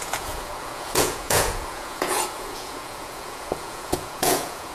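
Chef's knife on a plastic cutting board, crushing and chopping garlic cloves: a handful of irregular sharp knocks, the loudest about four and a half seconds in.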